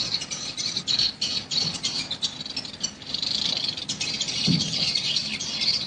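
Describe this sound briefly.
Edible-nest swiftlets twittering: a dense, unbroken stream of rapid high chirps.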